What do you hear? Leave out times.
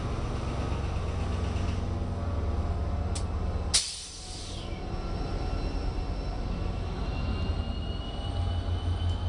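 NJ Transit F40PH-2CAT diesel locomotive running with a low, steady engine drone.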